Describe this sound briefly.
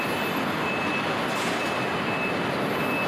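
Steady city street noise of passing traffic, with a faint high tone coming and going through it.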